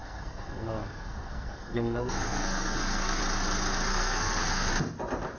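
A vehicle engine idling, a steady noise with a low hum that starts abruptly partway through and cuts off just before the end, with brief faint voices before it.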